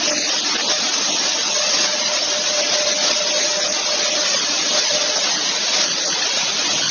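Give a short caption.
The two spindles of an AKM1325-2 double-head CNC router running at high speed and carving wood together: a steady, loud, high whine-and-hiss of the cutting bits.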